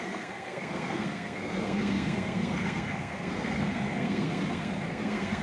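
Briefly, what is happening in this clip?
Elizabeth line Class 345 electric train running through the station without stopping.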